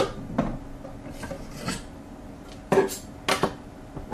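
Irregular light clicks and short scrapes of a glass microscope slide and the plastic slide holder of a desktop slide scanner being handled while a new slide is loaded.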